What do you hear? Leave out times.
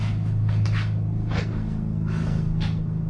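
Several short scuffs and rustles of someone moving about and handling a dirt bike's front end, over a steady low hum.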